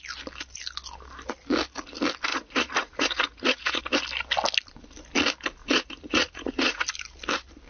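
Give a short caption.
Close-up eating sounds.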